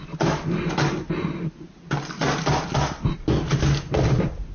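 Clear plastic compartment tackle box being handled on a table and its hinged lid swung shut and latched: a quick run of sharp plastic clacks and knocks.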